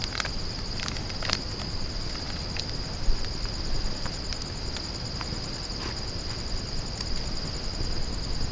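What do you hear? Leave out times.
Night insects trilling in a steady high-pitched chorus.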